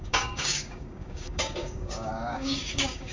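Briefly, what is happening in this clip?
Steel spoons clinking and scraping against stainless steel bowls and plates as chicken curry is served and eaten, several separate sharp clinks.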